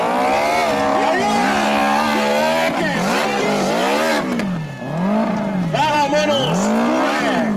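Off-road motorcycle engine revving hard as the bike claws up a steep dirt hill with its rear wheel spinning: held high for the first few seconds, then rising and falling in pitch about once a second as the throttle is worked on and off.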